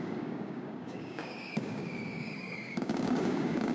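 Mascletà firecrackers and aerial bangs going off: single sharp bangs, then a dense rapid volley a little past the middle, with a steady high whistle between the volleys.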